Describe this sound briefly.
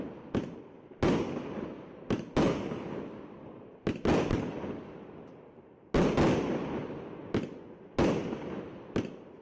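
A 49-shot firework cake firing its shots in a rapid volley.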